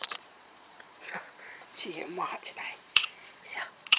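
A person speaking a few soft words, with a few short sharp clicks, the loudest one about three seconds in.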